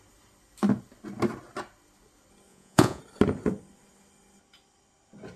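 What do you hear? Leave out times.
Kitchen handling sounds: jars, tins and lids picked up, opened and set down, with a steel pot and spoon. About a dozen separate knocks and clicks.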